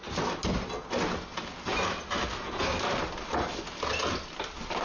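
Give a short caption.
Old ceramic tile countertop and its mortar bed being pried up off kitchen cabinets: a dense run of cracking, crunching, knocking and scraping.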